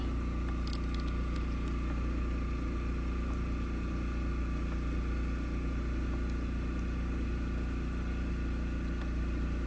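Steady motor hum: a low drone with several steady tones above it, unchanging throughout.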